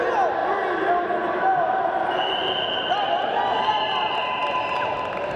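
Raised voices shouting over each other during a wrestling bout, with dull thuds of feet and bodies on the wrestling mat. A steady high tone is held for about three seconds from around the middle.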